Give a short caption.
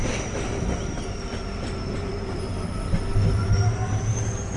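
Passenger train running through hill country, heard from one of its coaches.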